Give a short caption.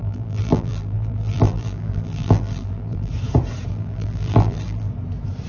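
A chef's knife slicing an onion on an end-grain wooden cutting board.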